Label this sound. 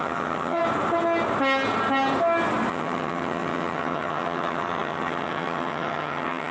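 train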